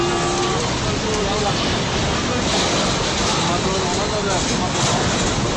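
Tsunami floodwater rushing through a town, a steady loud torrent carrying cars and debris, with long wavering calls and shouts from people rising over it several times.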